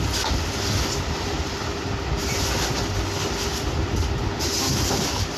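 Steady low rumbling background noise with a faint steady hum, broken by a few light knocks and brief rustles.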